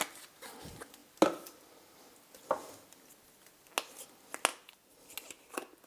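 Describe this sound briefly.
Scattered clicks and knocks of small spice jars and their screw lids being picked up, opened and set down on a tabletop, with light rustling.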